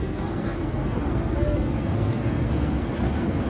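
Outdoor street ambience: a steady low rumble with faint, scattered voices of passers-by.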